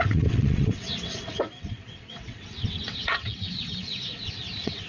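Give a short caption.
Birds chirping in quick high-pitched runs, with a few sharp clicks of a blade against a steel plate as raw pork is cut by hand.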